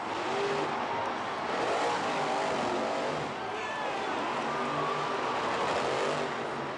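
Monster truck's supercharged V8 engine revving hard, its pitch rising and falling, over a dense steady wash of noise.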